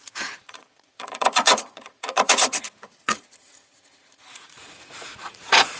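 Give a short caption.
Scattered clicks, taps and rubbing from handling PVC drain pipe and fittings while priming and gluing them.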